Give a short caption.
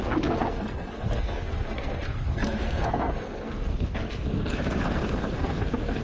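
Wind rushing over the microphone and tyres rolling on a rocky dirt trail as a 2021 Ibis Ripmo AF mountain bike descends, with frequent short rattles and knocks as the bike goes over bumps.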